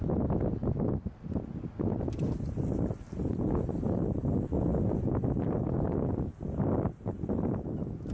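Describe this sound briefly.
Wind buffeting the microphone: a gusty low rumble that rises and falls unevenly throughout.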